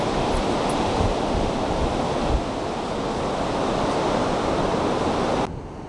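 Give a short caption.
Surf washing onto a sandy beach with wind, a steady even rush.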